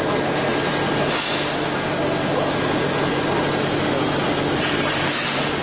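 Steady foundry machinery drone with a constant low hum, broken by two short hissing bursts, about one and a half seconds in and again near the end.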